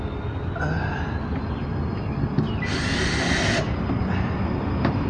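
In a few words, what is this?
cordless drill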